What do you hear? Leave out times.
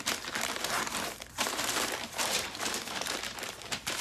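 Wrapping around a bundle of clothing crinkling and rustling in irregular crackles as it is pulled open by hand.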